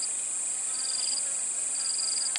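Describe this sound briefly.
Insects buzzing in a constant high-pitched drone.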